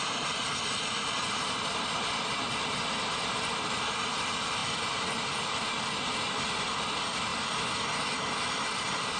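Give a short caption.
Brazing torch flame running with a steady, even rush as it heats a copper refrigerant line joint.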